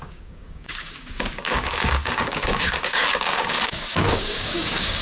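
Sliced raw meat sizzling and crackling on a hot tabletop cooker, the sizzle starting about half a second in, with two sharp clatters of utensils against the pan near the end.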